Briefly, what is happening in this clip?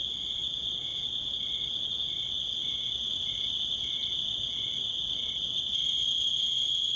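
Cricket trill.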